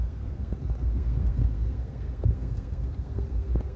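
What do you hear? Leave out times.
Steady low rumble of a passenger train car in motion, heard from inside the coach.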